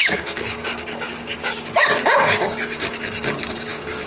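Police detection dogs panting, with two loud high cries that fall sharply in pitch, one just after the start and one about two seconds in.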